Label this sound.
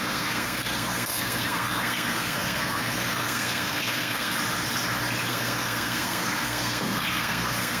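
running water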